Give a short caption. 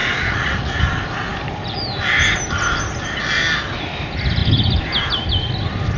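Birds calling.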